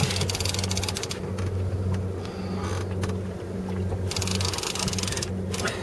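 Fishing reel ratcheting in two long bursts of rapid clicks, over the steady low hum of the boat's engine.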